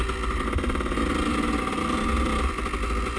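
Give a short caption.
Enduro dirt bike's engine heard from on board as it rides a rough trail, its pitch rising and falling as the rider works the throttle through the gears, with wind rumble on the microphone.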